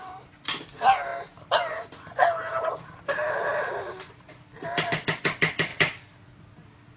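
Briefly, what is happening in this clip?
Pug whining in a string of short, pitch-bending calls, begging for food.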